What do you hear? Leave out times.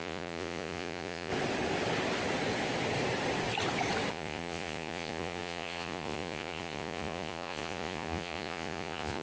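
A shallow rocky stream flowing steadily, with scattered small splashes from wading through it and handling a cast net.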